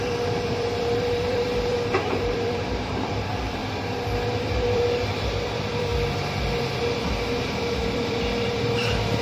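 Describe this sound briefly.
Hitachi hydraulic excavator running under load while digging and loading soil, its engine and hydraulics making a steady whine, with a couple of knocks from the bucket and soil.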